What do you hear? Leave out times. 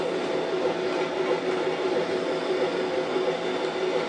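On30 model steam locomotive running on track.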